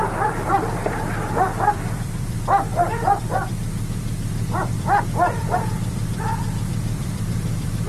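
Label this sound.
dog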